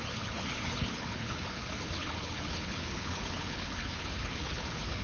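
Steady low rumble with a fainter hiss of outdoor background noise, with one soft knock about a second in.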